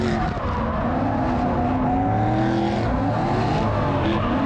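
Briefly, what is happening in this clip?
Drift car engine running at high revs, its pitch rising and falling over and over, with tyres squealing through the slide.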